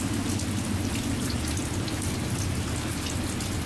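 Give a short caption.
Steady rain falling during a thunderstorm, with thunder.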